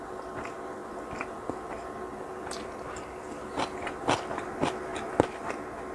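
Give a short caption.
Scattered clicks and taps of plastic takeout food containers and cups being handled, over a steady hum.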